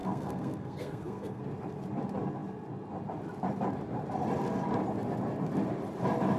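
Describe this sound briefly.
Onboard running sound of a JR Kyushu 305 series electric train.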